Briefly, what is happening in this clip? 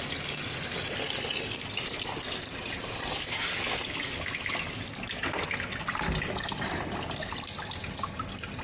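Kitchen tap running into a plastic basin of live crabs, splashing steadily as hands scrub the crabs under the stream, with a few sharp knocks.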